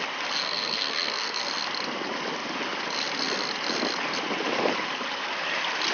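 Fishing reel being cranked steadily, a continuous ratcheting mechanical whir, as a hooked fish is drawn up to the landing net.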